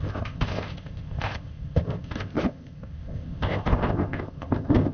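Scattered metal clinks and clanks of tools and tractor parts being handled, with a sharp clank about two and a half seconds in and a busier run of clatter near the end, over a steady low hum.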